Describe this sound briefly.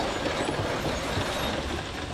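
Shantui DH17C2 crawler bulldozer working: its steel tracks squeal and clank continuously over a diesel engine's rumble.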